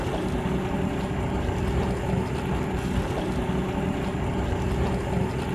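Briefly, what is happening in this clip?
A fishing boat's engine running steadily, a constant hum under an even rushing noise.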